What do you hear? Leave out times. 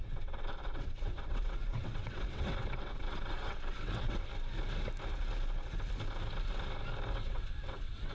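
Zierer Force Zero family roller coaster train rumbling and clattering along its steel track.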